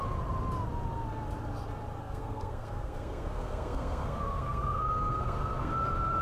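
Motorcycle under way, with steady wind rumble on the microphone and a single whine from the bike. The whine sags a little in pitch, then climbs steadily through the second half.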